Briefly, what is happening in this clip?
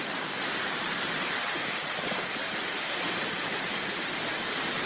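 Sea water rushing and churning against the hulls as a pilot boat runs alongside a tanker, its bow wave and wake foaming between them.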